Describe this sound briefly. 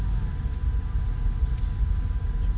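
Wind rumbling on the microphone, with a faint steady high tone above it.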